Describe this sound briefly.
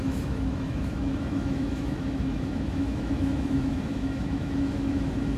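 Freight train rolling past at steady speed: a continuous rumble of cars on the rails, with a constant low hum.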